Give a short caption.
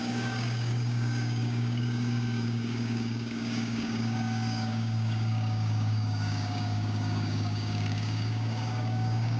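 Challenger armoured repair and recovery vehicle's 26-litre V12 diesel running steadily as the 80-tonne tracked vehicle drives, a deep even hum.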